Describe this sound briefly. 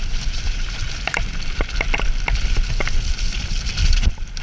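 Mountain bike ridden fast along a muddy woodland trail: steady wind buffeting on the microphone, with frequent irregular clicks and knocks as the bike rattles over bumps and roots.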